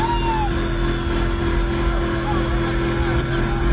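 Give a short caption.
Pickup truck engine held at a steady high rev through a burnout, its rear tyres spinning in place on the pavement.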